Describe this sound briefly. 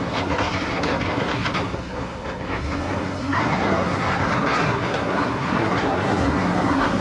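Diesel engine of a New Holland wheel loader working under load as it pushes snow with a plow blade.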